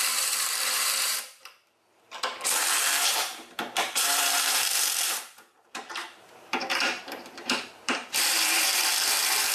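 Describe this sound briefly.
Nuts being run onto the bolts of a steel receiver-hitch plate: a hand ratchet clicks in short spells with clinks of metal.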